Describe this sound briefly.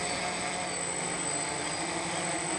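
Electric motors and propellers of a DJI hexacopter whining as it idles on the ground.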